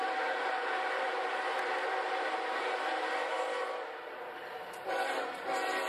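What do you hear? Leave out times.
Diesel locomotive horn sounding for a grade crossing.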